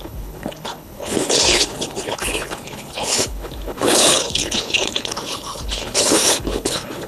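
Close-miked biting and chewing of shelled lobster tail meat coated in chili broth: wet mouth clicks and smacks, with three louder bites about a second and a half, three and a half and six seconds in.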